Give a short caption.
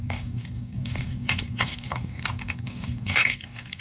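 Clear plastic blister package of a Hornady shell holder being crinkled and pried open, with scattered crackles and a few sharp clicks.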